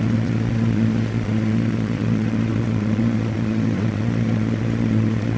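Steady low hum of a running electric motor, with no change in pitch or level.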